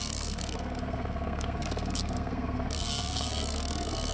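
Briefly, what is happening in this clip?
Okuma Magda Pro line-counter trolling reel being cranked, its gears clicking rapidly, over the steady running of the boat's outboard motor.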